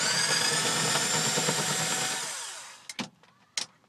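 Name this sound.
power drill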